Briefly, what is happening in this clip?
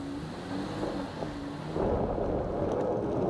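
Jeep Gladiator's 3.6-litre V6 pulling steadily at low revs on a hill climb, with traction control off and the clutch being slipped.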